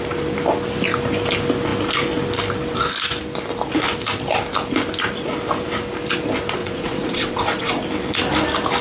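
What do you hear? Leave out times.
Close-miked eating with the hands: biting and chewing pieces of chicken from a spicy chicken curry.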